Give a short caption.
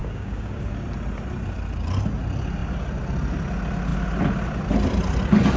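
Heavy diesel earthmoving vehicle engine running steadily with a low rumble, broken by a few short sharp knocks.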